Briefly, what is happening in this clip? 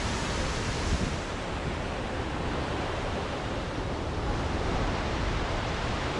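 A river waterfall pouring in white-water cascades over rock ledges: a loud, steady rush of water.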